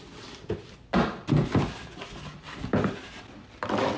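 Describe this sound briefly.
Cardboard shipping box being folded into shape by hand.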